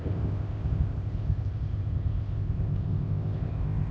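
A vehicle's engine running with road noise while driving, growing a little louder about three seconds in.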